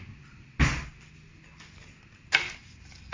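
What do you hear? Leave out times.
A knife cutting between baked shortbread cookies on a parchment-lined metal baking tray: several sharp knocks and clicks of the blade against the tray.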